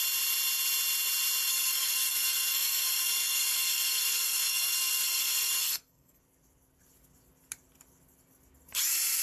Sound effects > Objects / House appliances
TOOLPowr-Samsung Galaxy Smartphone, CU Impact Wrench, Start, Run, Stop, Three Speeds Nicholas Judy TDC
An impact wrench starting, running and stopping in three speeds.
run, start, stop, Phone-recording, speed, impact-wrench